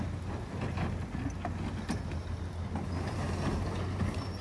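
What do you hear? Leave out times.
Heavy diesel earthmoving machinery, dozers and dump trucks, running with a steady low engine drone and scattered knocks.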